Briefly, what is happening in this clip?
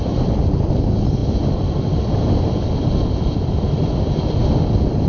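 Loud, steady wind noise on the microphone of a camera carried on a road bike descending at speed.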